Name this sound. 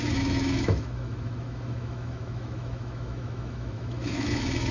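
sewing machine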